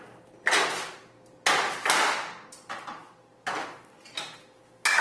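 A string of about six or seven sharp knocks and clatters, each dying away quickly: kitchen dishes and pans being handled and set down.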